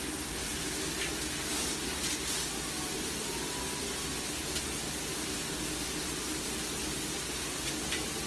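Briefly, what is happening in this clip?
Conveyor dishwashing machine running: water spraying and hissing inside the wash chamber over a steady hum, with a few faint clicks.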